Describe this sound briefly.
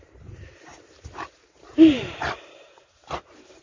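Footsteps on grass, with scattered soft thumps.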